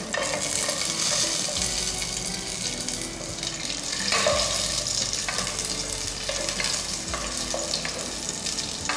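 Cashew nuts sizzling as they fry in hot ghee in a nonstick pot, stirred with a spatula.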